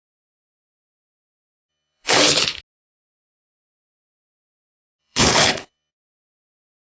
Schritte - Schuhe kratzen auf Steinboden
Shoe soles scratching over stone floor. Moving feet without raising the shoes
steps, shoes, sole, field-recording, stone, floor, scratch